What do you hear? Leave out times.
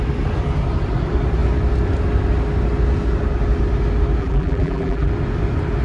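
Steady low rumble of a car travelling at speed on a motorway, tyre and engine noise.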